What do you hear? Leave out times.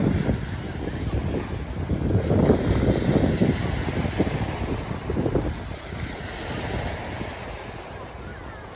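Small waves breaking and washing up a sandy shore, with wind buffeting the microphone.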